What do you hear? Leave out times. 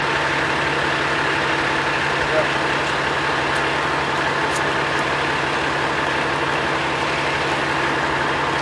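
A fire engine's engine idling, a constant steady hum, with faint voices of people talking over it.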